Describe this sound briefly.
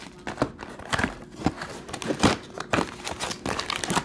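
Foil trading-card packs of 2021 Upper Deck Artifacts Golf being torn open and crinkled by hand, a crackling rustle that goes on and off with a few short pauses.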